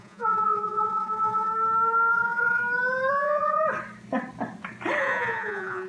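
A long, high, drawn-out vocal sound, held steady and then rising in pitch before it stops. A few soft clicks follow, then a shorter, breathier one.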